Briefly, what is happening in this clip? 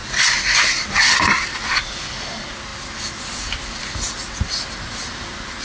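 Hands kneading a soft yeast dough in a plastic bowl.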